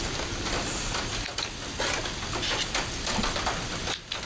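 Fabric and thread being handled at a sewing machine, with small sharp clicks as the thread tails are snipped with small scissors.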